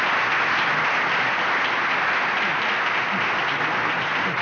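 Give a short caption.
Audience applauding.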